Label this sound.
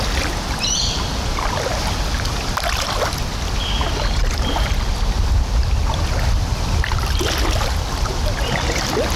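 kayak paddle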